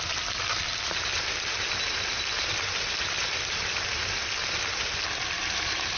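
Chicken pieces and diced vegetables searing in hot fat in a cast-iron cauldron: a steady sizzling hiss with small scattered crackles and pops.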